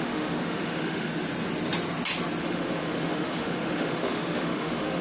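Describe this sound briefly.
Chicken pieces sizzling in oil in a nonstick frying pan over a gas flame, under a steady low hum. A few clicks and knocks of the lid and a spatula against the pan.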